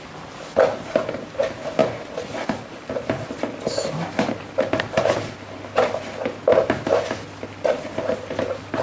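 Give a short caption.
A hand kneading soft potato gnocchi dough in a plastic mixing bowl: a run of irregular soft squelches and knocks.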